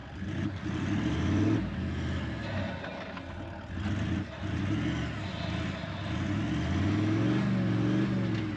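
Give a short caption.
A four-wheel-drive ute's engine towing a boat trailer through soft beach sand.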